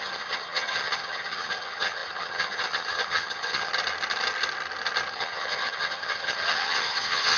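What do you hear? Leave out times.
Small electric motor driving a gear train of metal construction-kit parts with plastic gears, running with a steady whir and fine gear rattle.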